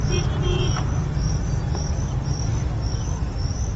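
Insects chirping in a steady, high-pitched rhythm, about two to three chirps a second, over a constant low rumble.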